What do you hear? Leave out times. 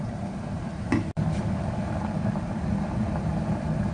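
Black beans boiling hard in sweetened soy sauce in an enamel pot, a steady bubbling.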